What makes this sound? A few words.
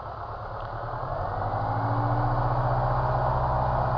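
aircraft engine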